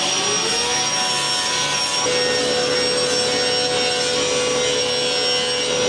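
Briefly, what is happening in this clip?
Table saw running with a steady whine.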